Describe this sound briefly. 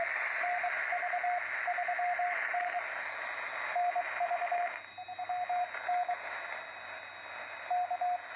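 ARC-5 command set receiver tuned to a CW station: a beep tone keyed on and off in Morse code dots and dashes over steady static hiss.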